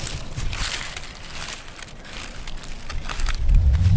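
Dry leaf litter crunching and crackling as a deer skull and jaw are handled and moved about among the leaves, with a low rumble coming in near the end.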